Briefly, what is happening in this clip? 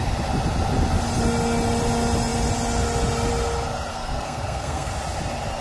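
CNC router's HSD electrospindle running at high speed while its bit carves grooves into a wood panel: a steady whine and hiss, with the high cutting noise swelling and easing as the head moves along the pattern.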